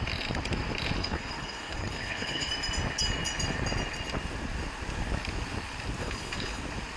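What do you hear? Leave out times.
Wind buffeting the microphone of a camera on a moving road bicycle, over the rolling noise of a pack of road bikes.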